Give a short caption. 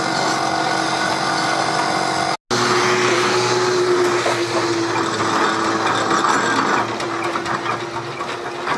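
Steam roller on the move with its trailer.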